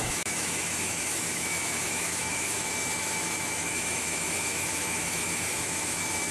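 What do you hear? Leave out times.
Flex-shaft motor grinder (Foredom-type carving tool) running steadily, its speed set through a homemade rotary-dimmer speed controller, a steady whine over a hiss.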